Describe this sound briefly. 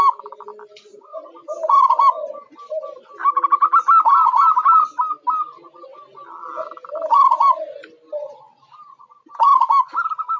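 Zebra doves (perkutut) cooing.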